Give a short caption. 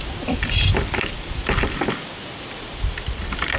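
Scattered light clicks and metallic clatter of handguns and cartridges being handled on a table.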